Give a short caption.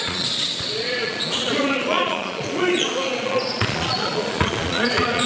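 Overlapping voices and chatter echoing in a large gym, with a basketball bouncing on the hardwood floor.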